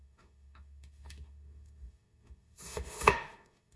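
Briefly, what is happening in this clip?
A chef's knife cutting through a red onion and knocking on an end-grain wooden cutting board.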